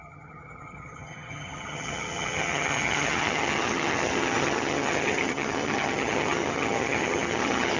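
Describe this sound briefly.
Gaya Baru Malam Selatan passenger train, hauled by a diesel locomotive, passing close by.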